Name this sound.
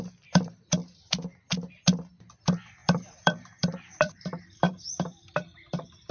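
mortar and pestle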